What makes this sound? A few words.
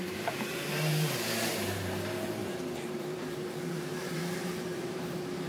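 machine hum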